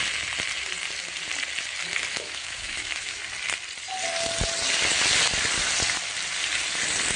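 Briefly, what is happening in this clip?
Sliced potatoes sizzling in hot oil in a steel wok while a metal spatula stirs them, with a few sharp knocks of the spatula against the pan.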